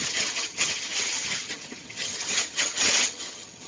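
A bag being picked up and handled: crinkling and rustling in several short bursts, the loudest a little after two and a half seconds in, dying away near the end.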